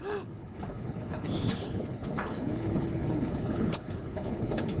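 Heavy hail pelting down in a dense, steady clatter, with a few sharp cracks of single hailstones striking close by, the loudest about four seconds in.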